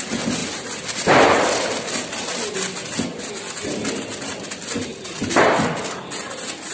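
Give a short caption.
Hand-held sparklers burning with a dense, high-pitched fizzing crackle.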